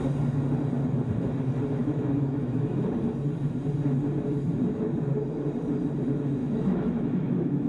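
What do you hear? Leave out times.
Electric train running along the rails, heard from inside at the front: the wheels rumble over the track and squeal on curves.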